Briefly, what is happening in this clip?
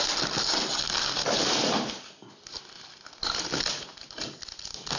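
Foil-wrapped trading-card packs crinkling and rustling as they are slid out of a cardboard box and handled.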